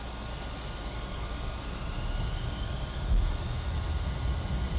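Toyama Chiho Railway 9000-series low-floor tram heard from inside as it moves off: a steady low rumble of wheels on rail that grows louder, with a faint rising whine about two seconds in and a low thud about three seconds in.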